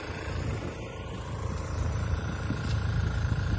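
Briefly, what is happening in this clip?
A vehicle engine running with a steady low rumble.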